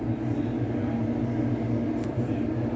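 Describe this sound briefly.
Steady low mechanical hum, such as a motor or fan running.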